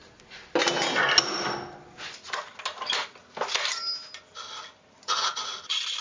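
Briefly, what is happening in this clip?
A hand saw cutting through a hardwood block clamped in a vise, stroke after stroke in short runs.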